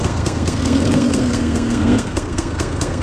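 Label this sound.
dirt bike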